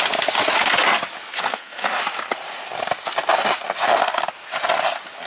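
Handling noise from a Tonar Tornado hand ice auger as it is lifted and stood upright: irregular clicks and knocks of its metal parts over rustling of clothing and movement on the snow.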